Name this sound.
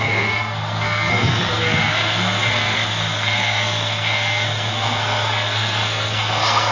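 reversing beeper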